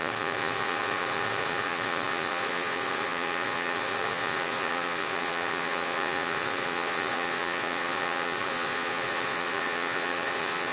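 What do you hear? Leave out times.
Metal lathe running steadily while cutting a keyway into a shaft: an even machine hum with several fixed tones and no separate strokes.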